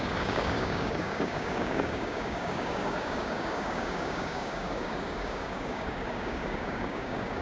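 Steady, dense street din with no single sound standing out, like traffic and crowd noise blended into one wash.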